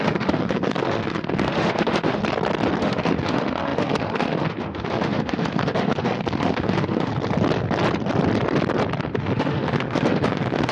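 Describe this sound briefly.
Steady wind rushing over the microphone of a motorcycle riding at road speed, with the bike's engine and road noise blended underneath.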